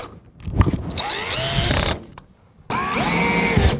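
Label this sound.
cordless drill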